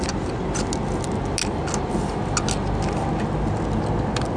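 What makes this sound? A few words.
clicks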